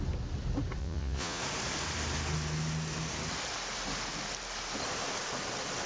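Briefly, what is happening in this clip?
Heavy rain and floodwater, in several cut-together shots.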